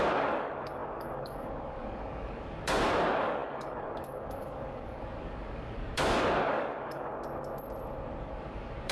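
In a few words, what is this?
pistol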